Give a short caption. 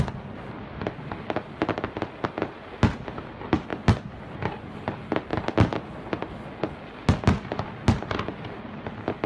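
Fireworks display: a long run of irregular, overlapping bangs.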